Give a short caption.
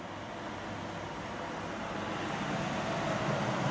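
Samsung CM1929 commercial microwave oven running at full power with both magnetrons on: a steady noisy hum that grows gradually louder.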